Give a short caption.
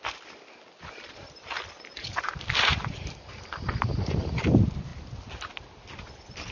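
Footsteps crunching on a gravel road, irregular steps with a few louder scuffs.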